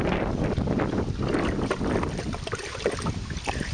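A homemade plastic-tub toilet flushing: hose-fed water rushing and draining out through the bottom hole, carrying a whole paper towel down, easing off near the end. Wind rumbles on the microphone.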